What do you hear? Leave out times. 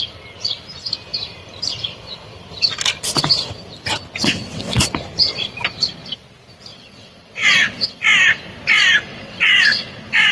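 Birds chirping continuously in short, high notes.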